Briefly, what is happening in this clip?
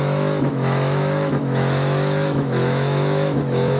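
Pickup truck engine held at high revs as its rear wheels spin in mud under the load of a boat trailer.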